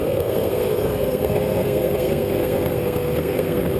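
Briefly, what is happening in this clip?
Single-cylinder two-stroke engine of a GasGas EC 300 enduro motorcycle under way off-road, its revs rising and falling over and over with the throttle, with a long slow drop in pitch early on and steadier holds later.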